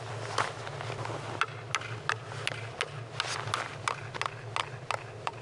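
Metal tent stake being hammered into the ground: one blow, then a quick run of about a dozen sharp strikes, about three a second.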